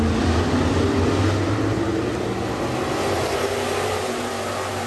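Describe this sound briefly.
A pack of dirt-track race cars racing past under throttle, many engines sounding at once.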